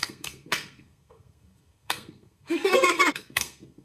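Fists smacking down onto open palms three times in quick succession, the count of a rock-paper-scissors round. More sharp slaps come about two seconds in and again near the end, around a brief loud vocal outburst a little before three seconds in.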